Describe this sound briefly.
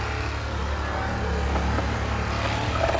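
Honda Civic's engine running steadily at idle, with a constant low hum.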